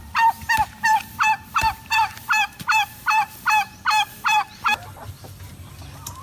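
Domestic turkey yelping: a run of about a dozen short, evenly spaced calls, each falling at the end, just under three a second, that stops abruptly about four and a half seconds in.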